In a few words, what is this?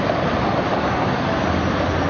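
vehicle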